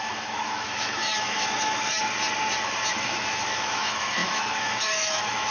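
Hand-held hair dryer running on its cold setting: a steady motor whine under the rush of air, which comes and goes as the dryer is waved around. There is a brief louder hiss about five seconds in.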